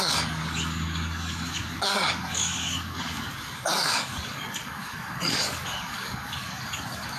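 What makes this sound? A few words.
breathing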